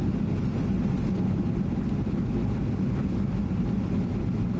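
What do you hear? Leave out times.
Steady cabin noise inside a Boeing 737-800 on approach, heard from a window seat over the wing: a low rush of airflow and the drone of its CFM56-7B engines, unchanging throughout.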